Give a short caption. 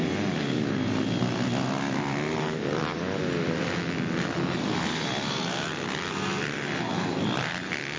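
Several pit bike engines revving together, their pitch repeatedly rising and falling as the bikes race around the dirt track.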